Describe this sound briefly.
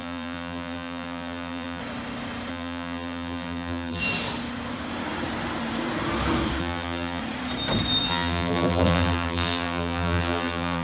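Mack LR garbage truck working a Curotto Can arm: the diesel engine and hydraulics running while carts are grabbed and dumped, with repeated clanks and bangs and a few short sharp hisses of air.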